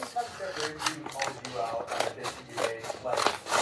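Scissors cutting through a sheet of iron-on vinyl, with the stiff plastic sheet crinkling: an irregular run of short snips and crackles.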